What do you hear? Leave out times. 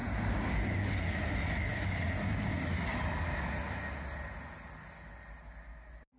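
Express passenger trains running through a station at speed, one after another: each passes as a loud rush of wheel and rail noise that swells and fades.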